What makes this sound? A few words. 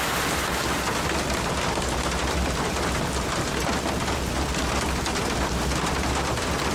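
rain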